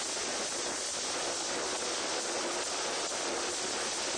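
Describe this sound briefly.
Motorcycle engines held at high revs as riders circle inside a steel-mesh globe of death, a loud, steady engine noise.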